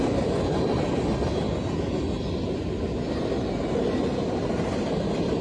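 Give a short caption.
Freight train cars (autoracks, gondolas and covered hoppers) rolling past: a steady rumble of steel wheels on the rails with clickety-clack, swelling and easing as the cars go by.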